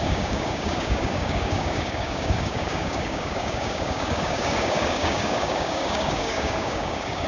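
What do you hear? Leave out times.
Steady rushing of rough surf breaking against jetty rocks, with wind on the phone microphone.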